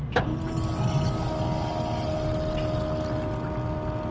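A click about a third of a second in, then an electric fuel pump hums steadily with fuel splashing, as fuel leaks out of the Holley carburetor on the small-block Chevy V8.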